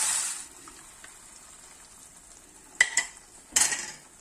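Ground masala paste sizzling in hot oil in a nonstick kadai, the hiss dying away within the first second. Near the end come two sharp utensil knocks on the pan, a little under a second apart.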